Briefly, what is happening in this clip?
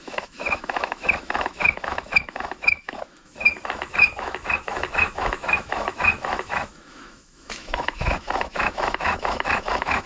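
Bow drill in use.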